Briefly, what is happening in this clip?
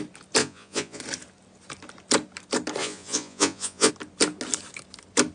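Hands squeezing and kneading slime, making sticky crackling and popping clicks in short runs.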